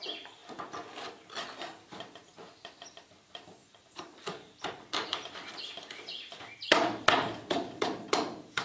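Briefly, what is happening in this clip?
Knocking and clicking of hand work on gutter sections and fittings.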